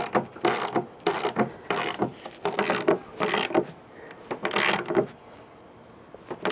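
A 3/4-inch ratchet wrench clicking in repeated short strokes, about three a second, as it tightens nuts down on carriage bolts. The strokes stop about two thirds of the way through, with one more brief burst near the end.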